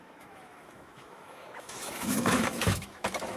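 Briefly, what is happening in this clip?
Ice fishing tip-ups and rods rattling in a plastic crate as it is handled.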